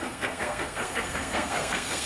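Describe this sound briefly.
LMS Royal Scot class 4-6-0 steam locomotive 46100 on the move, hissing steam with a quick regular beat.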